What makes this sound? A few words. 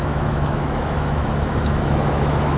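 traffic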